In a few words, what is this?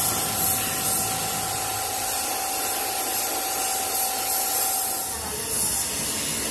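spray gun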